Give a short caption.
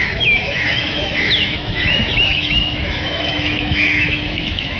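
Birds chirping.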